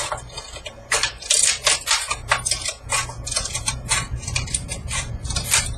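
Scissors snipping the thin aluminium of a cut-open soda can: a quick, irregular run of sharp snips, about three or four a second, trimming off jagged edges.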